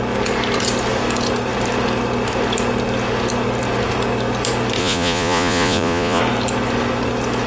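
Lock pick working the pins inside the keyway of a brass pin-tumbler padlock: scattered light, irregular clicks. Under it runs a steady low hum.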